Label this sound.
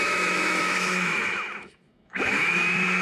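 chainsaw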